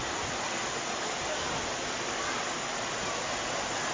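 Steady rushing noise with faint, distant voices of people at a crowded swimming pool.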